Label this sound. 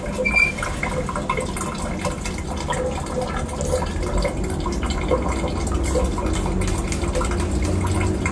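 lory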